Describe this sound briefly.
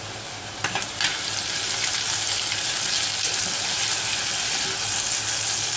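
Shrimp and sliced onion sizzling in hot oil in a nonstick pot, a steady frying hiss.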